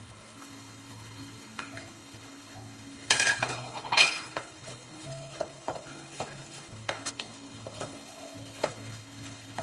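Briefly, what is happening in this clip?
Cooked rice being broken up and stir-fried in a hot wok with a spatula. The food sizzles while the spatula scrapes and knocks against the pan.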